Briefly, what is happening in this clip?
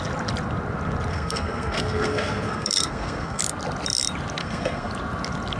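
Ultralight spinning reel cranked steadily to retrieve a lure, its gears giving a faint steady whine over low outdoor background noise, with a few soft clicks along the way.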